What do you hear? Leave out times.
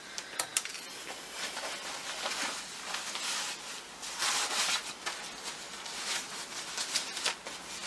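A silky Soap & Glory shower cap rustling and scuffing against hair as it is pulled on and adjusted by hand, in irregular soft bursts.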